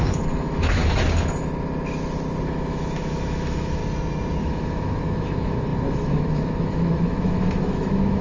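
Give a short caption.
Ride inside a BKM 321 trolleybus: steady hum and whine of the electric drive.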